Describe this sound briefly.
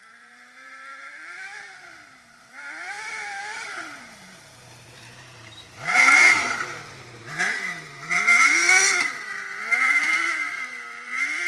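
600cc kart cross buggy's engine revving up and falling back again and again as it is driven, growing louder as it comes close.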